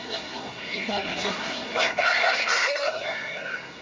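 A rooster crowing once, starting about two seconds in and lasting about a second, over crowd chatter.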